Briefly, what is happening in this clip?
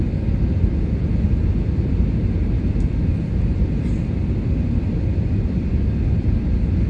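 Steady cabin noise of an Airbus A320 jet airliner climbing after take-off: a deep, even rumble of the jet engines and rushing air, with a faint high whine.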